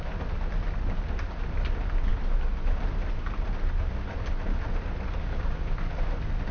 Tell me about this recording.
It's 5.30am and the pigeons are gone leaving the crows in charge this morning who are probably in the apple tree 20 paces away sheltering from this shower of rain. MixPre 6 II with 2 x Sennheiser MKH 8020s well inside the garage door.